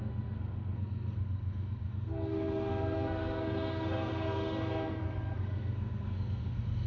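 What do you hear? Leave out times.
Freight diesel locomotive's multi-chime air horn sounding the grade-crossing pattern.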